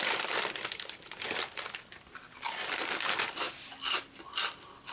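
Crinkly plastic snack bag rustling as it is handled, then several sharp separate crunches of crunchy chips being chewed.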